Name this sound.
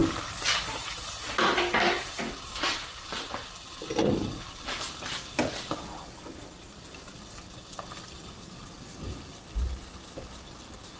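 boiling water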